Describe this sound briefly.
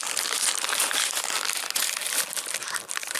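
Metallized plastic chip bag, turned foil side out, crinkling continuously as hands gather its neck and tie a ribbon around it.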